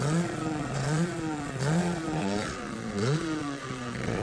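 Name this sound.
moped engine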